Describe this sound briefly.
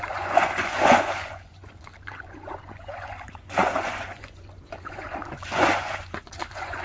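Muddy water splashing and sloshing as a bucket is scooped through a shallow flooded rice-field pool and the water flung out, over and over, to bail the pool down.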